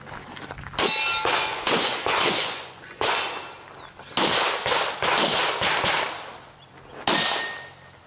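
A string of pistol shots fired from a kneeling position through a wall port during a practical shooting stage, each shot sharp with an echoing tail, spaced about half a second to a second apart. A brief metallic ring follows one of the early shots.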